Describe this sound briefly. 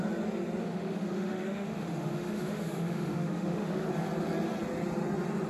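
Several BriSCA F2 stock cars racing together, their engines running in a steady, loud mix.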